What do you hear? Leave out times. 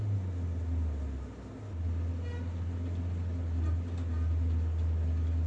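Bench drill press running, a loud steady low hum from its motor, as the bit drills into a car cylinder head.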